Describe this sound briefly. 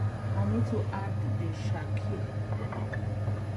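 Metal pot lid and utensils clinking against a cooking pot of boiling meat, a few sharp clinks scattered through.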